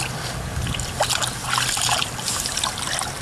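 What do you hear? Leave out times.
Hands sloshing and splashing in shallow muddy water while groping for fish, a handful of short, scattered splashes over a faint low hum.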